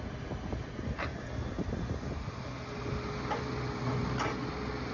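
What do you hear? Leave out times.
Kubota U35-3 mini excavator's diesel engine running as the arm and bucket are worked.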